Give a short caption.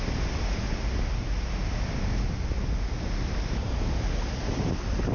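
Strong wind buffeting the microphone over the steady rush of heavy surf breaking, with a few brief surges in the wind.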